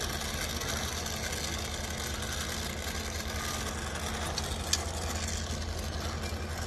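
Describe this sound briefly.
A steady low machine hum, with a few sharp clicks or taps scattered through it.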